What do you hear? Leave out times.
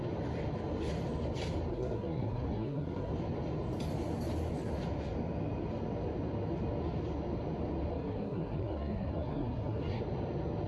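Metro train coming to a halt at a station platform.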